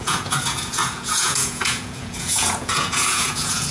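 Small objects being handled: irregular light clinks and rustles, several short bursts a second, loudest about one and a half seconds in.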